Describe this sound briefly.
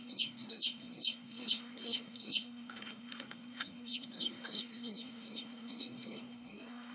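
Newly hatched Black Copper Marans chicks peeping.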